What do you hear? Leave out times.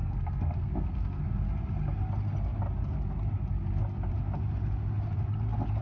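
Jeep engine running steadily under load as it climbs a rough dirt track.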